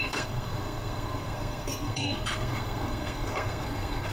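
A few light clicks and clinks as crisp biscuits are picked from a plastic tray and set down on a plate, the loudest with a brief ring about two seconds in.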